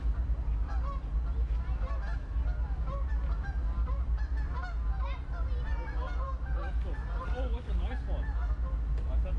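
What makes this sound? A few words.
goose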